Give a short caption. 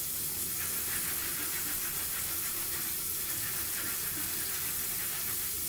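Bathroom sink tap running steadily.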